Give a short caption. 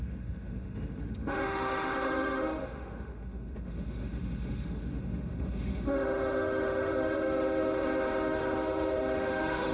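Union Pacific freight locomotive's air horn sounding a several-note chord in the grade-crossing pattern: long, long, short, long.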